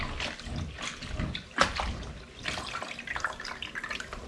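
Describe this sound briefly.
Water dripping and splashing as wet rice noodles are lifted out of a tub of soaking water by hand and put into a pot of water.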